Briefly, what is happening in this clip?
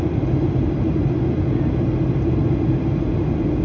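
Cabin noise of a Boeing 737-800 in flight, heard beside the wing: the CFM56-7B engine's steady low drone mixed with rushing airflow.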